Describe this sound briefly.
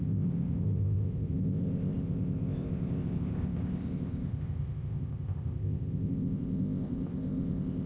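Sport motorcycle engine running under load on a twisty road, its pitch repeatedly rising and dropping with throttle and gear changes, over a steady rush of noise.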